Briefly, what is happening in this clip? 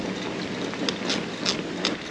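Carrera Hellcat mountain bike rolling over a rough trail: tyre noise on the ground with frequent irregular clicks and rattles from the bike jolting over bumps.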